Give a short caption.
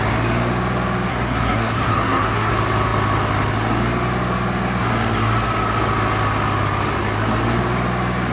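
Swaraj 855 tractor's three-cylinder diesel engine running under heavy load as it tows loaded sugarcane trailers through deep mud.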